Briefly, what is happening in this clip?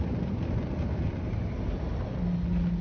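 Steady low rumble of an Airbus A330-200's jet engines and airframe, heard inside the cabin as the airliner taxis after landing.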